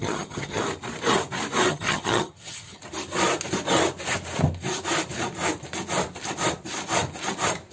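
Marking gauge's steel pin scraping back and forth along a 4 mm hardboard sheet, scoring a line deeper with quick repeated strokes, about three a second, to cut a strip off the sheet. There is a short break about two seconds in.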